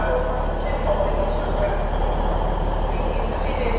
Copenhagen main station, silence before travelling
There is a clear moment of deepest inner silence before stepping on a train, a moment of contemplation about what you leave behind and a moment of greatest curiosity of what you will find along the way.